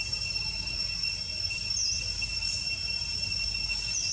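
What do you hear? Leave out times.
Steady, high-pitched insect trill from the forest, unbroken throughout.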